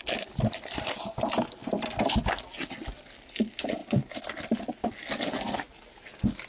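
Plastic shrink wrap crinkling and tearing as it is pulled off a trading card box, with irregular taps and clicks from the box and card cases being handled.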